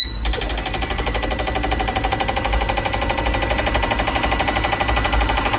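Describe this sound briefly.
Fuel injectors from a 1989 Mitsubishi Starion being pulsed on a bench injector tester for a slow-flow test.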